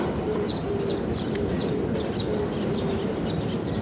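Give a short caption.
Chichibu Railway electric train pulling slowly into the station.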